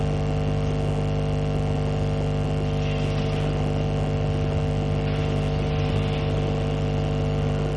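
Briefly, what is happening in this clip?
Steady electrical mains hum, a constant buzz made of several fixed tones.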